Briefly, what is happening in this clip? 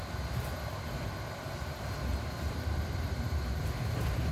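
Mercedes-Benz Citaro C2 G articulated bus under way, heard from inside: a steady low rumble of engine and road noise.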